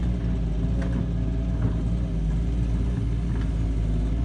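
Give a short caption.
Doosan DX140W wheeled excavator's diesel engine running steadily as it digs, with a few faint knocks.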